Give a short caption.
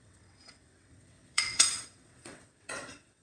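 A spoon and small glass bowl clinking against a pan as oil is tipped in: four short clinks.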